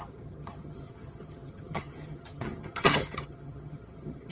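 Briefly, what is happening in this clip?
Rummaging at a desk: scattered knocks and clicks of objects being moved and handled as someone searches for a phone.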